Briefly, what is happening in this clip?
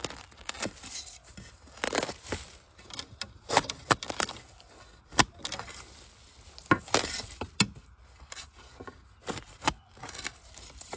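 A metal spade blade digging into damp soil around a wild bamboo shoot: a run of irregular sharp strikes and chops, with a few longer gritty scrapes as soil is pried loose.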